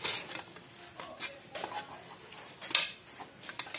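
Irregular metallic clinks and knocks from a stainless racing exhaust silencer can as glass wool packing is pushed and pressed down into it by hand, with one louder knock about two and a half seconds in.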